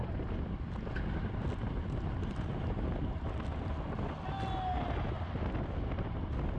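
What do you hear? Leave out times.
Wind buffeting the microphone of a camera riding on a racing bicycle at speed, a steady loud rumble with scattered clicks.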